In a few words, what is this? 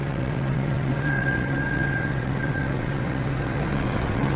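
railcar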